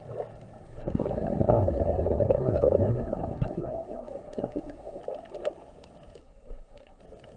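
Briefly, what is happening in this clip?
Muffled water sloshing and gurgling around a camera held underwater.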